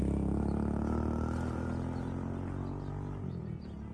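A small engine running with a steady hum, loud at first and slowly fading, its low rumble dropping away about three and a half seconds in.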